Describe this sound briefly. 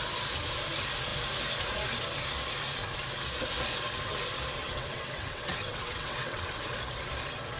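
Onion and tomato-paste masala sizzling in a steel pot as it is stirred with a wooden spoon.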